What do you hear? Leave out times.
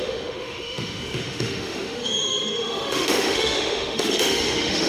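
Squash rally: the ball is struck by rackets and smacks against the court walls again and again, with brief high squeaks from shoes on the wooden floor.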